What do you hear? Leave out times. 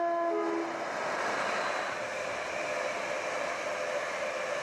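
Electric locomotive hauling a train of coaches at speed.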